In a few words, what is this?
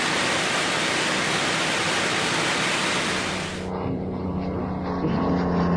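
aircraft engine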